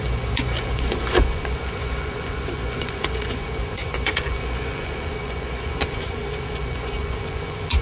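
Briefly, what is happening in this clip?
Wire cutters snipping through small plastic zip ties: a series of short, sharp snips spread out with pauses between.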